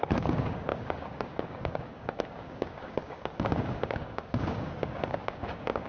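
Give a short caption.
Fireworks display: a rapid string of bangs and crackles from bursting shells.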